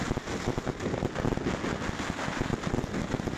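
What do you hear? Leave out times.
Fireworks and firecrackers going off densely: a rapid, continuous stream of bangs and crackling with no let-up.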